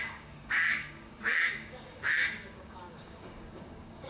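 A phone alert sound going off in a repeating pattern: four short bursts about three-quarters of a second apart, stopping after about two and a half seconds.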